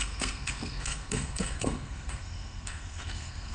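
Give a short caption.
Wooden pestle pounding lemongrass and chili paste in a wooden mortar.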